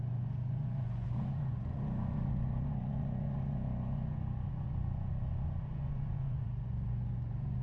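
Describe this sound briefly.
Honda off-road vehicle's engine running continuously under way on a dirt trail, its pitch shifting up and down with the throttle.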